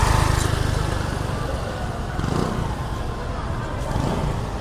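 A motor vehicle's engine passing close by on a city street, its low rumble loudest in the first second or so and then fading away.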